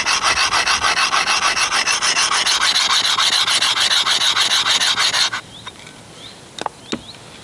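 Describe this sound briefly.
Hand-sharpening an axe.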